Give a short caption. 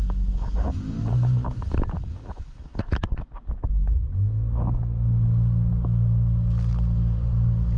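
Jet ski engine running at speed, a steady pitched drone.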